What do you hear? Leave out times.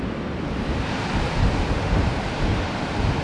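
Surf breaking on a beach, with wind buffeting the microphone.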